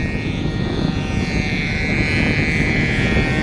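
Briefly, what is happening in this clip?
Radio-controlled model airplane's small propeller engine buzzing, its pitch sliding up and down as the plane flies past and comes in to land on the runway.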